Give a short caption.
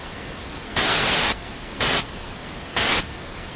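Television static.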